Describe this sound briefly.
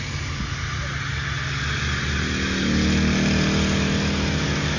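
Vehicle engine running with a steady low hum over a continuous hiss.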